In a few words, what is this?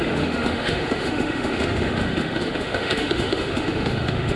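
dirt bike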